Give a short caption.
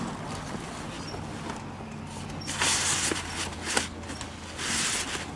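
Stiff new mainsail sailcloth rustling and crackling in repeated bursts as it is pulled from its sail bag and handled: a crisp sound.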